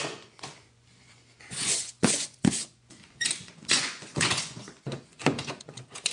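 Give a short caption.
Wooden shipping crate being taken apart with a claw hammer: a long run of sharp knocks with short scraping noises as the nailed wood slats are pried loose.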